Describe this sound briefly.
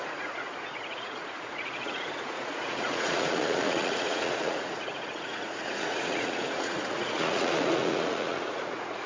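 Ocean surf breaking onto a sandy beach.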